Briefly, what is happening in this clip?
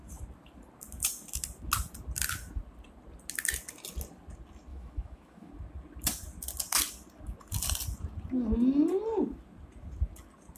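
Crisp phuchka (pani puri) shells cracking as fingers poke through them, and crunching as they are eaten, in scattered bursts of sharp crackles.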